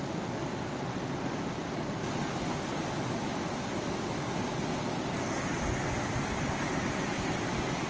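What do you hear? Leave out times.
Fast-flowing river water rushing and churning over rapids: a loud, steady roar.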